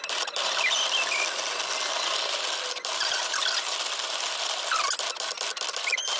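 Cricut cutting machine cutting vinyl: the blade carriage's motors whir and give short rising and falling squeals as the head moves, several times, over a steady hiss with faint clicks.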